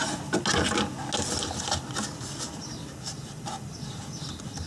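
Handling of paper card stock and a thin metal framelet die as they are laid on a Big Shot die-cutting platform: a few light clicks and paper rustles in the first two seconds, then only faint handling.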